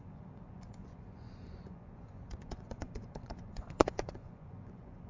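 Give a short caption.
Computer keyboard being typed on in short bursts of key clicks, with pauses between them, over a low steady hum.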